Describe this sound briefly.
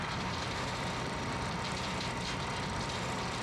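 John Deere 892D-L excavator's diesel engine and a placer gold wash plant running together in a steady, unbroken machinery din with a constant hum.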